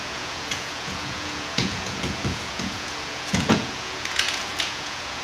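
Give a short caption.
Hand roller pressing peel-and-stick foam decking down onto a boat's gunwale: a run of irregular soft thumps and knocks with a few sharp clicks.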